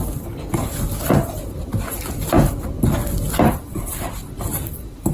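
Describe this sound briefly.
Hands kneading glutinous rice flour (shiratamako) dough with mugwort paste in a bowl, faint: soft rubbing and squashing.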